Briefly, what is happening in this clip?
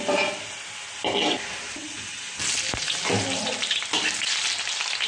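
Potato sticks for French fries sizzling in hot oil in a wok, stirred and scraped with a metal spatula in several short strokes.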